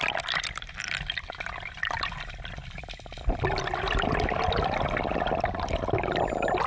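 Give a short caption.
Underwater rushing and bubbling of water during a freediver's ascent toward the surface.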